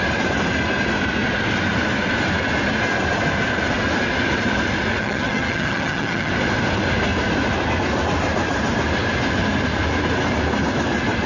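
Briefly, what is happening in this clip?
A train passes close by on the Russian main line.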